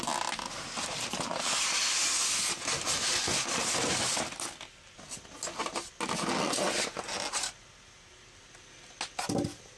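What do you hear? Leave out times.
Cardboard box and polystyrene foam packing being handled: the foam case is pulled out of the box and its lid lifted off, in irregular bursts of rubbing and scraping.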